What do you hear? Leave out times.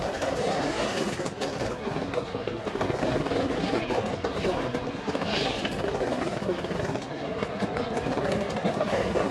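A narrow-gauge steam train running along, heard from an open carriage window, with steady wheel and carriage noise.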